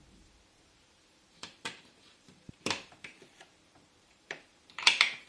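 A string of sharp clicks and taps of small plastic parts being handled and fitted over a panel-mount USB socket, as a 3D-printed protective cover is put in place. The loudest is a quick cluster of clicks about five seconds in.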